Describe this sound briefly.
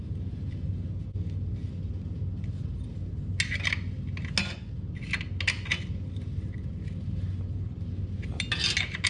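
A metal wrench clicking and clinking against the oil-pan drain plug of a 2002 Suzuki GSX-R 600 in three short bursts as the plug is tightened, over a steady low hum. The plug is not getting tight: the pan threads are damaged.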